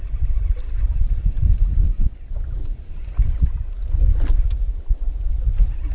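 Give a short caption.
A steady, fluctuating low rumble of wind and water against a small aluminium fishing boat drifting at sea, with faint scattered knocks and rattles on board.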